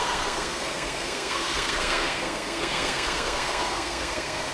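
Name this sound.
floor washer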